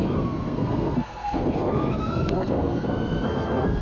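Wind buffeting the microphone, with a siren wailing in the distance: one long tone that slides down in pitch over the first second and a half, drops out briefly, then slowly climbs again.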